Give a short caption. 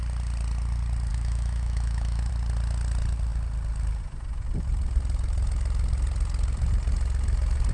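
David Brown 780 tractor's three-cylinder diesel engine running as the tractor works a front-loader bale squeeze to pick up a stack of small square hay bales.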